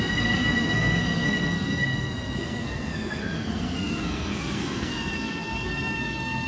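Long Island Rail Road electric multiple-unit train running past and pulling away, with a low rolling rumble under a high electric whine. About halfway through, the whine drops in pitch over a couple of seconds, then holds steady at the lower pitch.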